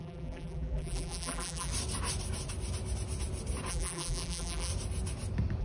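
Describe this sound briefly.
A horsehair shoe brush rubbed fast back and forth over the leather of a dark brown shoe, giving a dense scratchy swishing.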